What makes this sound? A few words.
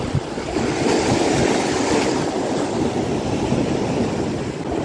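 surf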